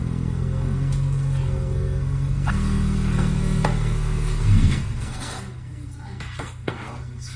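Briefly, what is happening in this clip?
A motor vehicle engine running steadily.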